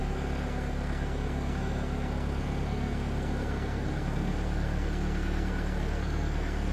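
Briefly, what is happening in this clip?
TimberKing 2020 band sawmill's engine running steadily at idle, with no cutting.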